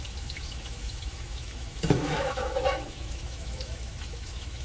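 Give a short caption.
Hot oil sizzling steadily in a skillet as sautéed onion and bell pepper strips are lifted out with a slotted spoon, with occasional clicks and scrapes of the spoon against the pan.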